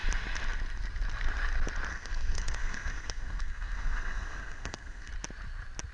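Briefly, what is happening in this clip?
Skis or snowboard edges hissing and scraping over packed, groomed snow during a fast downhill run, with wind rumbling on the moving camera's microphone.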